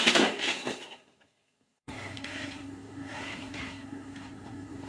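A loud crinkling crash of a paper bag as a cat tangles in it and knocks it over, lasting about a second and a half and cutting off abruptly. About two seconds in a steady low hum starts under faint rustling.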